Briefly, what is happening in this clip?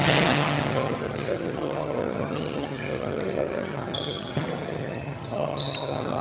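Futsal game sound in a large sports hall: players shouting and calling to each other, the ball being kicked and thudding on the wooden floor, and short high squeaks of shoes on the court.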